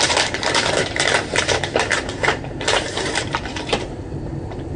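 Rapid clicks and rustles of packaging handled in a cardboard box, dense for about four seconds, then thinning to a few faint clicks.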